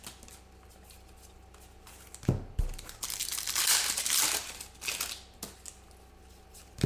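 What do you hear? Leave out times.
Trading cards and foil pack wrappers being handled: scattered rustling and crinkling.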